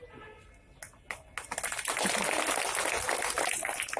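Audience clapping: applause starts about one and a half seconds in and builds into a dense, steady patter of many hands.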